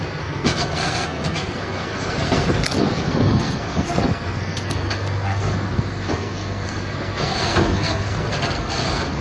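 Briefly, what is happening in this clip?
Train running along the track, heard from on board.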